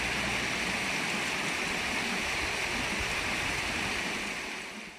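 Shallow river running over rocks: a steady rush of water that fades out near the end.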